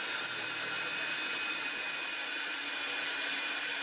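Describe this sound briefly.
Hammer drill running steadily in drill-only mode, its masonry bit grinding into ceramic wall tile. The bit is not as sharp as it should be.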